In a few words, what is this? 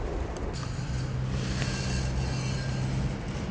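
engine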